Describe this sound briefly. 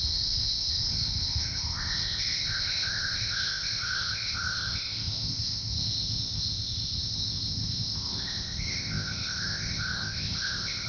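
Forest ambience: a steady high-pitched insect drone.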